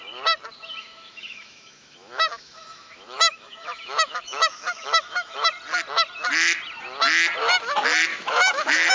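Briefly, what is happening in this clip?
Geese honking.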